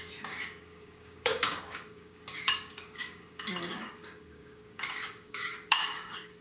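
Metal spoon stirring a thick cream cheese and whipped-topping mixture by hand in a bowl, scraping and clinking against the bowl's sides at irregular moments.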